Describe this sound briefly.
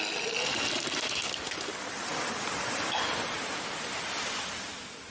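A man vomiting.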